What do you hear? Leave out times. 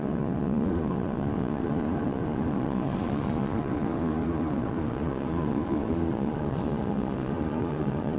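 Steady low drone of tugboat diesel engines working under way as they tow the crane barge, with several steady tones over a rumbling low end.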